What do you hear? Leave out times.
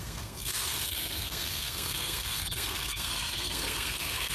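Water hissing and gushing from a hose-fed watering probe pushed into the soil beside a pepper transplant, running strongly.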